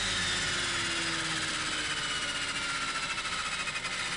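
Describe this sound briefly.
Electric RC helicopter's motor and drivetrain whining at a steady pitch with rotor noise, close to the onboard camera.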